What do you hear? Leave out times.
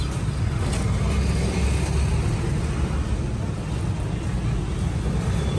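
Steady low rumble of road traffic passing.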